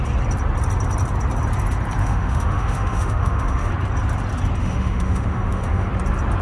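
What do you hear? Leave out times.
Steady low outdoor rumble with faint light rattling over it.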